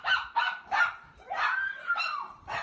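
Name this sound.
dog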